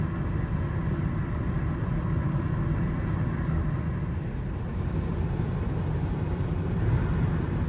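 Steady road and engine noise inside a van's cabin driving at motorway speed, a constant low rumble with tyre hiss above it.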